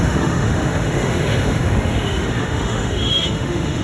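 Steady rumble of city road traffic passing close by, with faint voices in the background.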